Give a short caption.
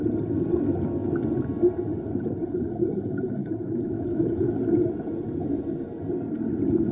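Underwater ambience through a diving camera's housing: a dense, muffled rush and gurgle of water, with scuba divers' exhaled bubbles.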